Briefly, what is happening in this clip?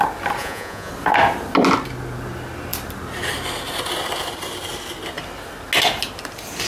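Scattered clicks, knocks and short scrapes of hand tools handled on a leatherworking bench: a screwdriver turning the fastening screws of a leather holster.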